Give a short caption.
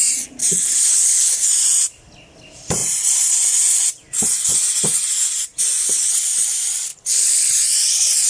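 Aerosol can of carburetor cleaner spraying onto rusted revolver parts to loosen the rust: a loud hiss in several long sprays with brief pauses between them.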